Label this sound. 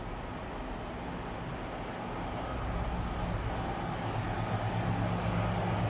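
diesel locomotive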